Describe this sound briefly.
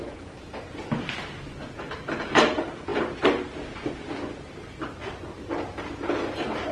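Sharp plastic clicks and knocks of a Harley-Davidson Sport Glide's detachable fairing being unlatched and worked loose from its mounts by hand. The knocks come one at a time with gaps between them.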